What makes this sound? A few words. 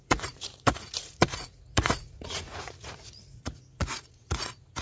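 digging tool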